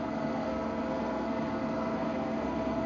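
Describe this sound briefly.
Samsung Eco Bubble front-loading washing machine running a colour wash cycle: a steady motor hum and whine over the turning drum, its pitch creeping slightly upward.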